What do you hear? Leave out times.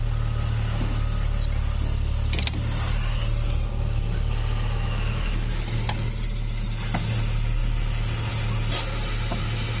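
Truck engine idling steadily, heard from the cab footwell while the air-assisted clutch pedal is worked.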